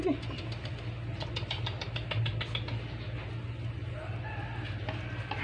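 A puppy gives a short whine right at the start. It is followed by a run of faint quick clicks and taps for a few seconds, over a steady low hum.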